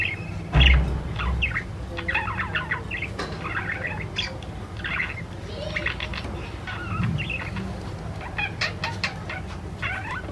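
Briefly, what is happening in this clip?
Budgerigars chirping in a continuous stream of short, quick calls.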